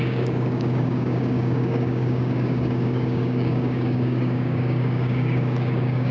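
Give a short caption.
Turboprop airliner's engines and propellers running steadily in cruise, heard inside the cabin: a constant low hum with a couple of steady higher tones over a wash of engine and air noise.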